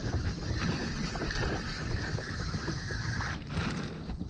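Spinning reel being cranked to bring in a hooked fish, a steady whir under gusty wind buffeting the microphone; the reeling stops about three and a half seconds in.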